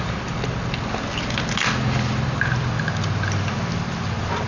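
Handling and eating noises: a few small clicks and one short, sharp crackle a little under two seconds in, over a steady low hum.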